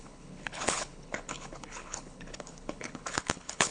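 Plastic-wrapped cardboard firecracker packs being handled: light crinkling of the wrapping with scattered clicks and taps, and a quick cluster of sharper clicks near the end.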